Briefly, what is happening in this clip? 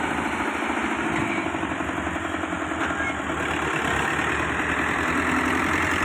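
Diesel engines of a Daewoo wheeled excavator and farm tractors running as the excavator loads soil.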